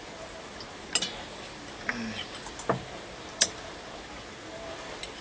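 Serving spoons clinking against stainless steel bowls as food is dished out: about five short, sharp clinks spread out, the loudest about three and a half seconds in.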